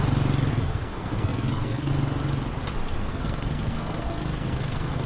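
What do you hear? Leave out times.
Road traffic passing close by: cars and motorcycles running past.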